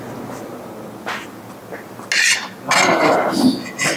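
A metal spoon scraping and scooping fried rice on a plate, in two loud, rough scrapes about two and a half and three seconds in.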